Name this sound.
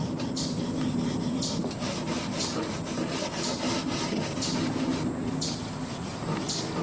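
steel wool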